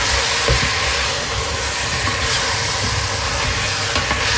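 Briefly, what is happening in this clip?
Meat and onions sizzling in hot oil in a metal pot.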